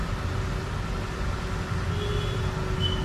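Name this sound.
rumble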